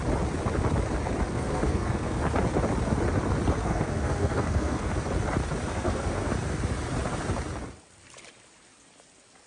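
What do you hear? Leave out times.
Loud, steady rush of wind buffeting the microphone and water noise from a small open boat under way.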